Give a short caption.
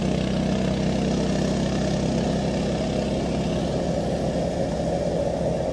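Walk-behind snowblower engines running steadily under load while throwing snow.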